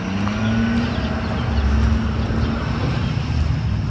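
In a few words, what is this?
engine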